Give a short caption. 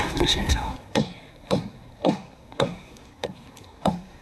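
Heavily modified MOD survival knife chopping into a hard, seasoned dead log.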